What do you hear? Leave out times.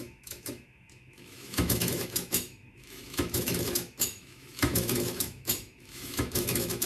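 1960 Olivetti Summa Prima 20 manual printing adding machine, running without its body, cycled over and over by its hand lever during a multiplication. A few light key clicks open it.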